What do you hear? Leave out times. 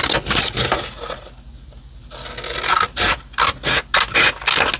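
Paper being handled by hand on a desk: scraping and rustling as a folded card is pressed and smoothed.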